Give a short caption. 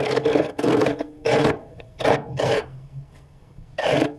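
Big spoon scraping thick, flaky frost off a freezer wall in quick repeated strokes.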